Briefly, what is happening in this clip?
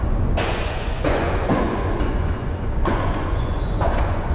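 Badminton rackets striking a shuttlecock during a rally.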